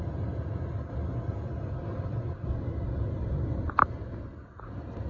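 Low, steady rumble inside the cabin of a Rolls-Royce Cullinan driving slowly along a rough dirt track: tyre and suspension noise. About three and a half seconds in there is one brief high-pitched chirp.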